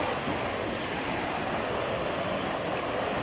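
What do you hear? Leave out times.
Water rushing steadily: a waterfall pouring into a pool and a creek running over rocks.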